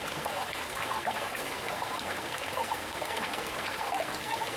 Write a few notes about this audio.
Brook, In the river, stream, traffic sound, birds, Zoom H2n MS+XY